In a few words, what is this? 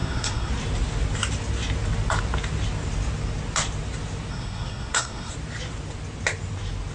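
clicks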